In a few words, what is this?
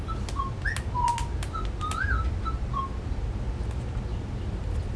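chirps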